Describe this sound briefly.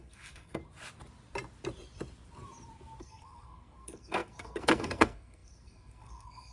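An angle grinder cuts a thin metal bracket.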